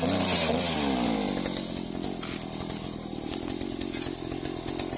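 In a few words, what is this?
earth auger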